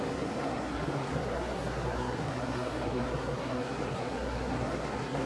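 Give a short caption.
A steady hum and hiss of running machinery or electrical noise, with a constant mid-pitched tone and a low drone, unchanging throughout.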